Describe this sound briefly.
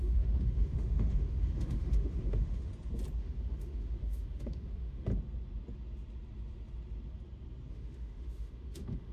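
Car driving: a steady low rumble of engine and road noise with scattered light clicks and knocks.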